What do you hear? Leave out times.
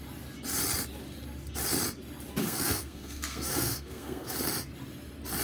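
A person slurping ramen noodles in a quick series of about ten short slurps.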